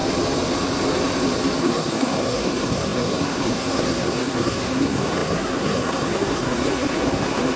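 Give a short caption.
Eurocopter EC135 helicopter's twin turbine engines starting up.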